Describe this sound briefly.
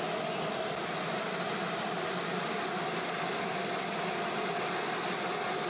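Tractor-drawn vineyard sprayer running.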